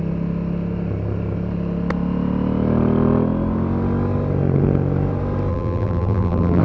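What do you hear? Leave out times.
KTM 790 Duke's parallel-twin engine under way, its pitch climbing and dropping repeatedly as it accelerates, shifts and rolls off.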